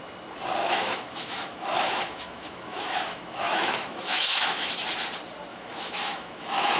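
Felt-tip marker drawn across a thick foam sponge sheet in short strokes, about one a second, the loudest about halfway through.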